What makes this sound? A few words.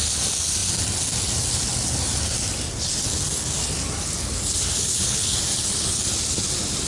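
sizzling pan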